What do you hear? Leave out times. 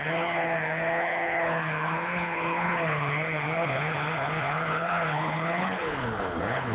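Two-stroke chainsaw running at high speed, cutting through the trunk of a fallen tree, its engine pitch wavering as it works.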